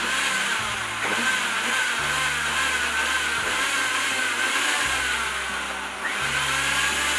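Countertop blender motor running at speed, puréeing frozen strawberries in oat milk, with a wavering whine as the frozen fruit loads the blades. It dips briefly about five and a half seconds in, then picks up again.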